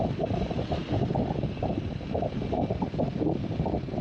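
Motorcycle on the move, heard from the rider: wind buffeting the microphone in uneven gusts over a steady engine and road noise.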